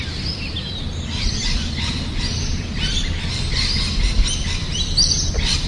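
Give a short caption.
A dense chorus of birds chirping and calling.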